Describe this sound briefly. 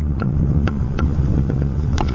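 Wind buffeting the microphone, a steady low rumble, with many short sharp clicks scattered through it.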